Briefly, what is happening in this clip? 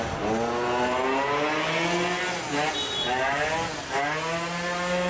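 Car engines revving hard on a street.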